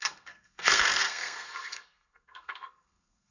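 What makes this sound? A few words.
impact driver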